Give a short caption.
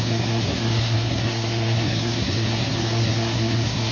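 Farm machinery running steadily during grain unloading: a combine harvester and haul-out tractor make a constant low drone while the combine's auger pours soybeans into the bin, with a steady hiss over it.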